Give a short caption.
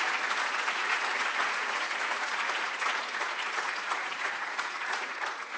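A large audience applauding.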